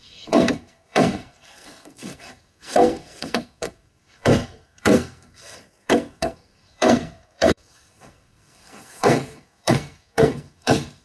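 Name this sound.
bamboo strikes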